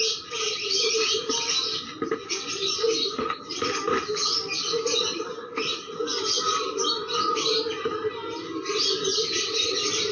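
Busy, continual chirping of many small birds, with a few light knocks and scrapes of a scoop working potting soil.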